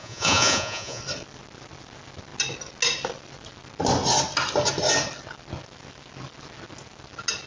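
Slotted metal serving spoon clanking and scraping against a stainless steel pot and a ceramic plate as food is scooped out and served. The loudest clank comes about half a second in, two more near three seconds, then a run of clinks and scrapes around four to five seconds.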